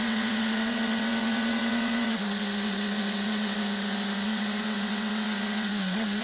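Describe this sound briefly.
Onboard sound of a USF2000 race car's Mazda 2.0-litre four-cylinder engine at racing revs.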